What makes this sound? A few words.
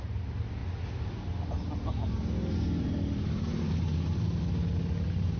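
motorcycle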